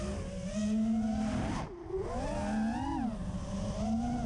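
FPV quadcopter's brushless motors and HQProp Ethix P3.5 propellers whining, the pitch rising and falling with throttle and dropping sharply about one and a half seconds in before climbing again, over heavy wind rumble.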